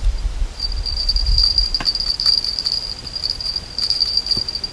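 An insect trilling on one steady high note, starting about a second in and stopping near the end, over a low rumble in the first couple of seconds.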